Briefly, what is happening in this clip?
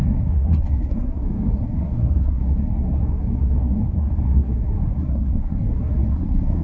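Steady low rumble of a car driving on an open road, engine and tyre noise at a constant speed.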